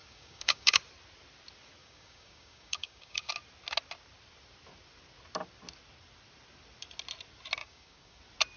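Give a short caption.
Metallic clicks and wooden knocks of a sporterized Lee-Enfield No. 1 Mk III rifle being handled and settled onto a bench rest.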